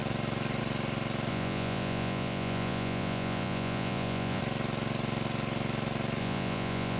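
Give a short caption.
Portable engine-driven water pump running steadily at a constant speed, with the rush of water from its outlet hose.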